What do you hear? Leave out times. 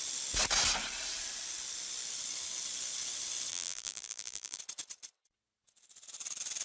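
Rattlesnake rattling its tail: a loud, steady high buzzing hiss.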